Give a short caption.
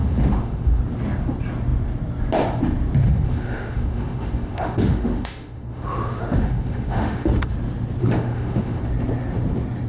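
Scuffs and thumps of two people grappling on a gym mat: irregular knocks of bare feet, knees and bodies on the mat.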